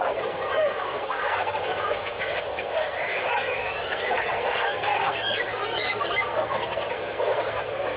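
A busy chorus of small animal chirps and twittering calls, many overlapping, with a run of rising and falling whistled calls in the middle.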